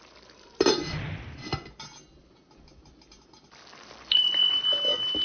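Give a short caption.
Stew simmering quietly in a stainless steel pan.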